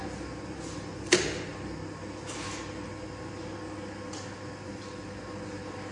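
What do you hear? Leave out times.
Steady hum of an electric bowl dough mixer running, broken by a few sharp knocks as dough is handled at the mixer.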